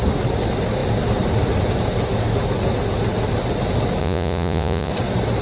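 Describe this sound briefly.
Car driving on a rough, snow-covered road.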